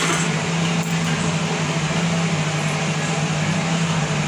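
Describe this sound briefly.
A steady low electrical hum over even room hiss, with a few light clinks of a serving spoon and steel bowl against a pot now and then.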